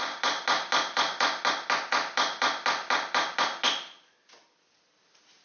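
Hammer driving a nail into a wall: about sixteen quick, even blows at roughly four a second, each with a short ring, stopping about four seconds in, followed by one faint knock.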